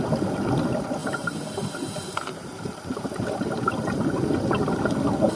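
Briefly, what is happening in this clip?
A scuba diver breathing through a regulator underwater.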